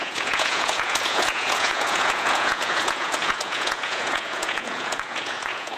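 Audience applauding, a dense, steady clatter of many hands clapping that eases off near the end.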